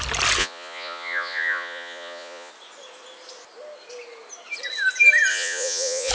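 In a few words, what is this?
water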